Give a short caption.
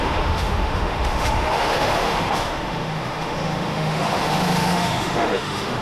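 Outdoor street sound.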